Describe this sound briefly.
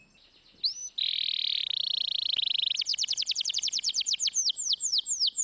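Recessive white canary singing.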